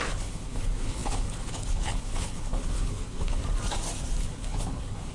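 A cloth wiping marker writing off a whiteboard: irregular rubbing strokes across the board.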